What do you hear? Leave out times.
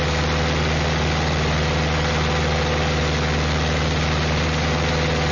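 Case IH 845 tractor's four-cylinder diesel engine running steadily while working the soil.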